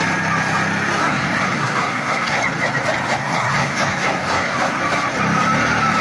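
Unique motorcycle's single-cylinder engine running steadily, powering a chaff cutter that is chopping green fodder, with repeated short clicks from the cutter over the engine hum.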